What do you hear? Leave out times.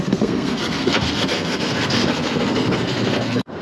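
A cloth rubbing scratch remover over a motorhome's scratched sheet-metal body panel to polish out the marks, in steady back-and-forth strokes.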